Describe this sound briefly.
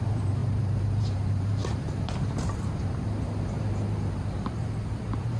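Tennis ball being hit and bouncing.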